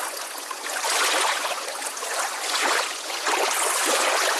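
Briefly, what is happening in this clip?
Beach ambience of small waves washing on the shore, a steady wash of water noise that rises and falls in irregular surges.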